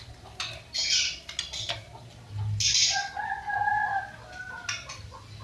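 A rooster crowing faintly, twice: two drawn-out, slightly falling crows about two seconds apart.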